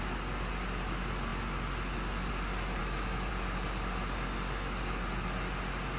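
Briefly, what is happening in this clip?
Chevrolet C5500's Duramax 6.6-litre V8 turbo-diesel engine running steadily at idle. A faint high steady tone sounds now and then over it.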